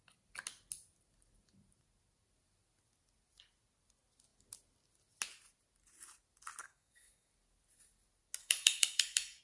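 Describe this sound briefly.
Small plastic cosmetic containers being opened and handled: scattered sharp plastic clicks and snaps.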